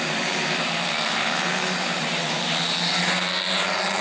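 Propeller engines of a group of radio-controlled model airplanes droning overhead together, a steady multi-engine drone growing slightly louder toward the end.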